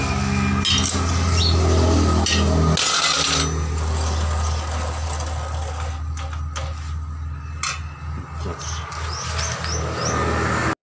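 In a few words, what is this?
spanner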